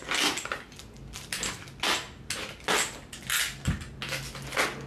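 Box cutter slicing through a plastic-wrapped cardboard book mailer, then the cardboard being torn and pulled open, in a series of short, sharp crackling strokes.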